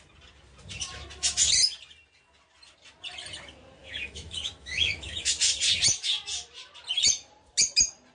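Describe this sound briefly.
Fischer's lovebirds chattering in bursts of shrill chirps and squawks, with several sharp, piercing single cries among them.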